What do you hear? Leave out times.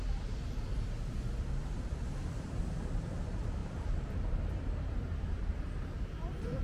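Outdoor city-square ambience: a steady low rumble of street traffic, with faint voices of passers-by.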